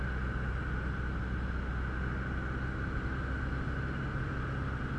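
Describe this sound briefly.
Robin DR400 light aircraft's piston engine and propeller droning steadily, heard from inside the cockpit.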